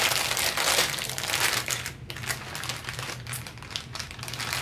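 Clear plastic parts bags full of Lego pieces crinkling as they are handled and shuffled across the table, loudest in the first two seconds and then lighter.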